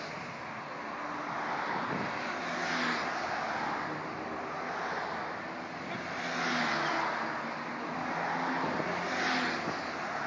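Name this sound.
motorcade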